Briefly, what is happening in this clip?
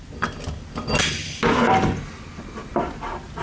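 Steel torque limiter parts, a pressure plate and hub, being handled and set down on a cardboard-covered table: irregular knocks and metal clinks, some ringing briefly.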